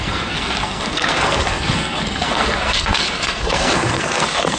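Paddling a small boat: splashes and knocks of the paddle in the water and against the hull, more frequent in the second half, over a steady low wind rumble on the microphone.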